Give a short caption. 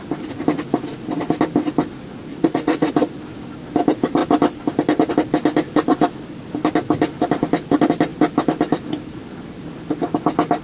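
Pencil sketching on paper: quick scratchy strokes that come in bursts, with short pauses between them.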